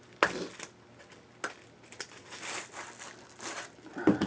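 Plastic packaging crinkling as it is handled and pulled off a cleaver, with a couple of sharp clicks early on and a short louder noise near the end.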